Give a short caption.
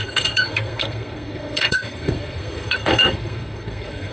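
Steel hand tools (wrench and long bar) clinking and clicking against the timing end of an Opel Corsa D 1.2 XER engine during a timing-chain job, in irregular sharp metallic clicks.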